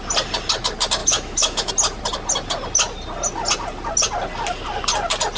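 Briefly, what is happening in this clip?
American red squirrels chattering at each other in a territorial squabble over food: fast runs of sharp ticks.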